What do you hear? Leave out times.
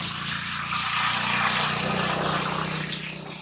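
Outdoor ambience.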